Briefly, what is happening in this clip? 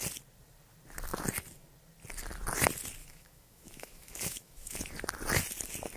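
Close-miked ASMR ear triggers: irregular crunchy, crackling scratches and clicks right at the microphone, coming in uneven strokes and swells.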